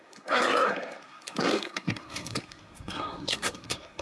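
Gear being handled and packed into a plastic esky: a loud rustling scrape about half a second in, then a series of hard knocks and clunks.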